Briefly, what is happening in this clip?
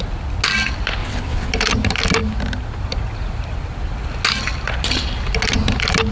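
Air rifle shooting: a series of short, sharp cracks and clicks.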